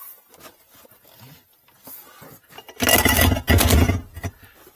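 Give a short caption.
Clunks, knocks and rattles of hardware being handled and refitted in a car's spare-wheel well. They come in several separate bursts.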